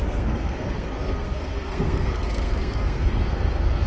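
Street traffic: the steady hum of cars driving past, a little louder from about two seconds in.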